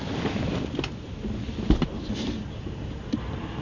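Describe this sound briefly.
Low steady vehicle rumble heard from inside a truck cabin, with a few scattered clicks and knocks.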